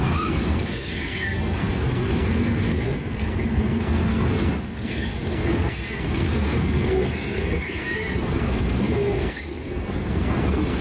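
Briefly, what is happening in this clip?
Loaded covered hopper cars of a freight train rolling past close by at speed: a steady, loud rumble of steel wheels on the rails with irregular sharp clanks.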